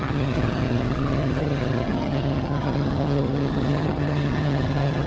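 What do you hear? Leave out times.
Motorcycle engine running at road speed with wind buffeting the microphone.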